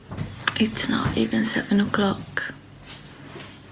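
A woman speaking softly, her words not made out, for about two seconds from half a second in, then a short pause.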